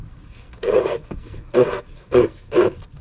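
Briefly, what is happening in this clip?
Plastic coffee maker with an arrow lodged through it being handled on a tabletop: a run of short scraping rubs as it is tipped and the arrow shaft grinds against the casing.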